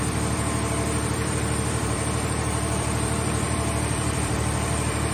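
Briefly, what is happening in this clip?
Scrap car baling machinery running, a steady engine drone from the hydraulic grapple loader and press.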